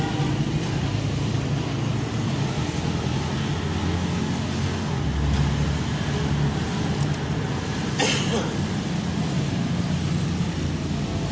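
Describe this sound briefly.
A steady engine hum.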